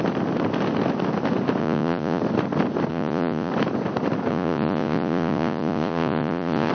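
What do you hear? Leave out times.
Triple Mercury 600 hp V12 Verado outboards running steadily at speed, mixed with rushing wind on the microphone.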